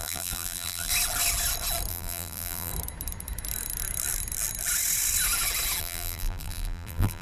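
Fishing reel drag screaming as a hooked jack crevalle runs and pulls line off, a high-pitched whirring squeal that surges and eases in spells.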